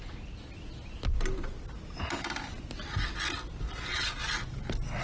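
Hands, knees and sandals scraping and rasping over gritty asphalt roof shingles as a person climbs off a ladder onto the roof, in several irregular scrapes. A single sharp knock comes about a second in.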